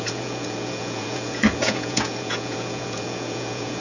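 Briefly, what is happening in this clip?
Handling noise from a vintage Atlas sewing machine's motor housing being fitted together.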